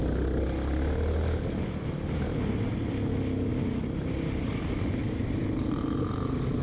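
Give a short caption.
Off-road quad bike (ATV) engines running continuously on a dirt trail, with the throttle rising and falling.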